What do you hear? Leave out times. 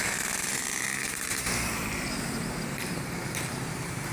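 Street traffic with a motorcycle passing close by.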